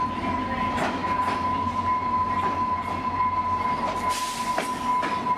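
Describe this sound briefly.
VIA Rail EMD F40PH-2 diesel locomotive pulling in and passing close, its engine running.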